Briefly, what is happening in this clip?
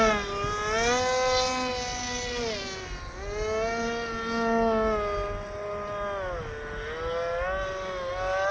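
Radio-controlled F-22 model jet's motor whining, its pitch rising and falling several times as the throttle changes.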